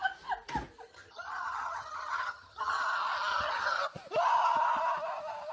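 A person screaming: three long, rough screams of about a second each with short breaks between, the last one the loudest, after a second of short laughing and voice sounds.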